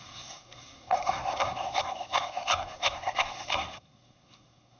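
Chef's knife chopping Italian parsley on a wooden cutting board: a quiet start, then a run of quick knife strikes on the board, about three a second, that stops about four seconds in.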